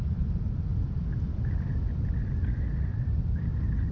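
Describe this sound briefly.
Steady low rumble of a car being driven: road and running noise.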